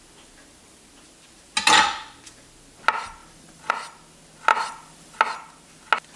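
A knife chopping on a cutting board: one longer, louder knock about one and a half seconds in, then five sharp, evenly spaced chops a little under a second apart.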